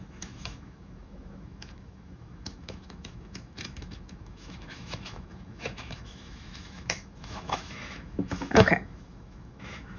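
Paper sticker sheets rustling and being flipped, with a sticker peeled from its backing and scattered small clicks and taps. The loudest sound is a brief rustle about eight and a half seconds in.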